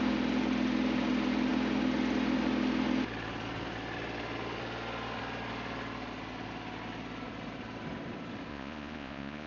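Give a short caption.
TYM T25 compact tractor's diesel engine running steadily while the tractor drives and works with its front-end loader.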